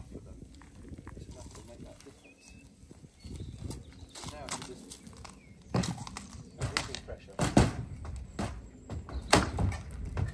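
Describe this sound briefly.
A horse's hooves striking a trailer's ramp and floor as it walks into a horse trailer.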